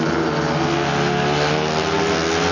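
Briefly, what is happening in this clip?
Two-stroke 125 cc underbone race motorcycle engine revving up and down.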